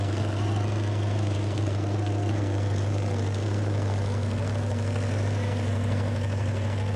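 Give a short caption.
Air-cooled motorcycle engine in a custom John Deere 317 pulling tractor, exhausting through tall upright stacks.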